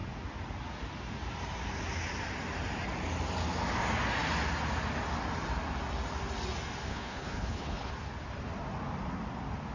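A car driving past on a wet street: its tyre hiss swells to a peak about four and a half seconds in and fades away, over a steady low rumble of city traffic.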